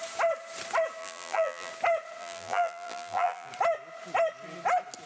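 Hunting dog barking steadily at a downed bear, short sharp barks at about two a second.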